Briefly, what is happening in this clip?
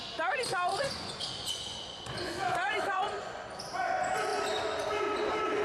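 Basketball game on a hardwood gym floor.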